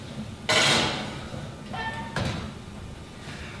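Oven door and rack being worked to put a foil-covered baking dish in: a loud metallic clunk about a second in that rings away briefly, then quieter scraping and a knock about halfway through.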